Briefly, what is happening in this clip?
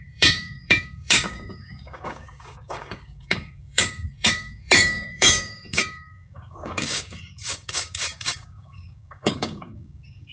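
Hand hammer striking a tool held in tongs against a red-hot axe head on a railroad-rail anvil.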